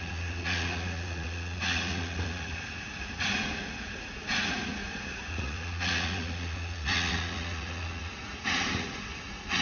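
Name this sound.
steam locomotive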